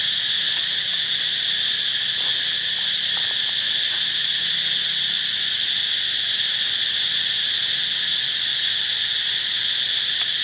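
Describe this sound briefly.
A steady, high-pitched insect chorus, a continuous drone that holds unchanged throughout.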